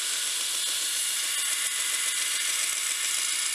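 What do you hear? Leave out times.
Belt grinder running and grinding the bevel of a forged 5160 spring-steel knife blade held in a jig against the belt at the contact wheel, a steady hissing grind.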